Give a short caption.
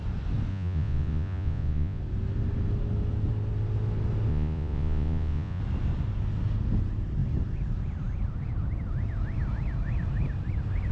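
Motorcycle engine running steadily at road speed, with wind rushing over the microphone.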